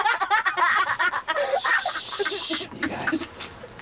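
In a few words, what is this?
laughter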